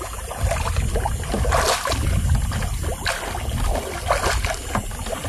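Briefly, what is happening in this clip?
Trammel net being hauled in by hand from a small boat: irregular splashes, drips and knocks against the hull over a steady low rumble.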